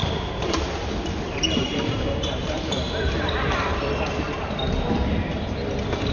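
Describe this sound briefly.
Badminton rally: rackets smacking the shuttlecock in quick sharp hits.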